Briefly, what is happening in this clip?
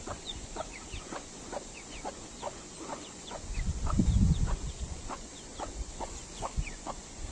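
Chinese bantam chickens calling softly.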